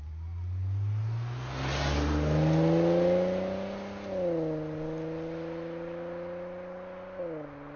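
Nissan Fairlady Z RZ34's twin-turbo 3.0 L V6 (VR30DDTT) running through an HKS full dual muffler in silent mode. It accelerates hard past the camera, its pitch climbing, then shifts up twice, about four and seven seconds in. After that it fades as it pulls away.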